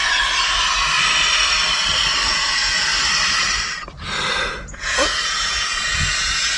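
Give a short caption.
A man blowing up an inflatable swim buoy by mouth.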